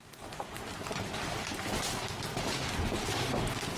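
Large hailstones falling and hitting the ground and pavement in many irregular sharp hits over a steady hiss, fading in over the first second or so.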